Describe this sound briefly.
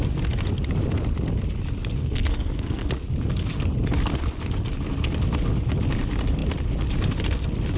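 Wind rushing over an action camera's microphone as a mountain bike rides fast down a rough dirt trail, with the bike's frame and parts rattling and knocking over roots and rocks.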